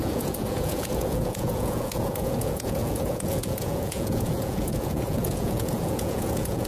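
Wood fire crackling, with irregular sharp pops several times a second, over a dense, steady low rumble of rain.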